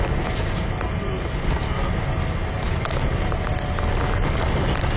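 Cabin noise in a Boeing 777-300 rolling along the ground after landing: a steady low rumble from the engines and wheels, with a few short clicks and rattles from the cabin.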